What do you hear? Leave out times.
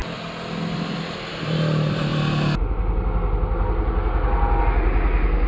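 Sport motorcycle engine running as the bike rides through a curve past the microphone, swelling in loudness as it comes near.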